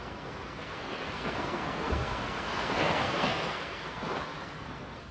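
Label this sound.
ocean waves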